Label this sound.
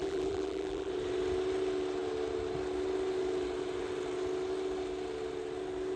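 RC tank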